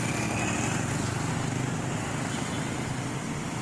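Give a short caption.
Busy road traffic passing close by: motorcycles and motorcycle tricycles, with engines rising and fading as each goes past, over a steady low rumble.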